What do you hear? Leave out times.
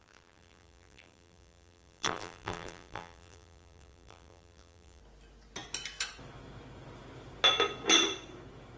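Glass and ceramic kitchenware being handled: scattered light taps.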